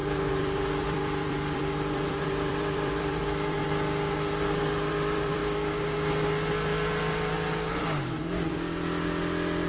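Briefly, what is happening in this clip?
GTO-class Chevrolet Nova race car's V8, heard from inside the cockpit at racing speed. The engine note drops in steps as the car slows and downshifts for a corner.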